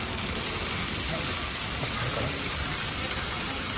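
N-gauge model train running along the layout's track, heard as a steady even hiss over the low background noise of the shop.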